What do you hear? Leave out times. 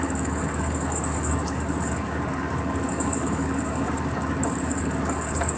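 Truck engine running steadily while driving, heard from inside the cab as a low drone with light rattles now and then.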